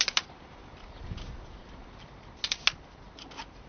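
Fotopro carbon fibre tripod legs being collapsed: two quick clusters of sharp clacks as the leg sections are slid shut, one just after the start and another about two and a half seconds later.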